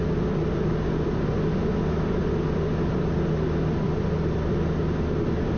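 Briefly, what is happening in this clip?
Rockwell Turbo Commander 690B twin turboprop in flight: its Garrett TPE331-10 engines and propellers make a loud, steady drone with a constant low hum that does not change.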